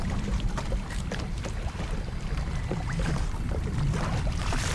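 Steady low rumble of wind and open water around a small fishing boat, with water lapping at the hull and scattered small clicks. A brief rushing hiss comes near the end.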